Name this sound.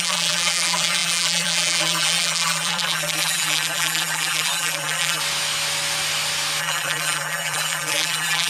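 angle grinder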